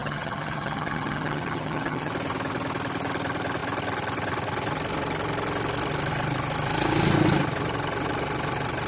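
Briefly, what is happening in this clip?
Mercedes-Benz OM601 four-cylinder diesel engine of a 200TD running cold at idle, with a loud steady diesel clatter.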